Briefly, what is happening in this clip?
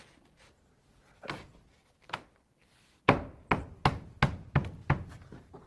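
Hammer knocking on composite PVC tongue-and-groove porch boards to work a board into place: a few single knocks.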